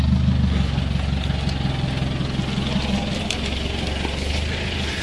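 Vehicle engine idling steadily at low revs, with a single sharp click about three and a half seconds in.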